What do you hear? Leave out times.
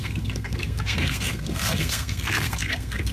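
Mini piglet rooting and mouthing at cloth with its snout: short, irregular sniffing and chewing sounds.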